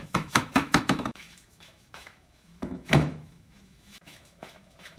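Rubber mallet tapping a wooden wedge into the through-tenon of a pine table base's stretcher: about seven quick, sharp wooden knocks in the first second and a half. About three seconds in comes a single heavier wooden thunk, followed by a few light knocks.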